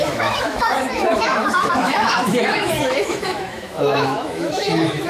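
Several children's voices chattering and calling out over one another, with no single clear speaker.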